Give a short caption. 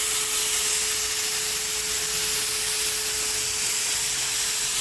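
Wagner portable electric HVLP paint sprayer running and spraying a fine mist: a steady rush of air with a steady whine from its motor.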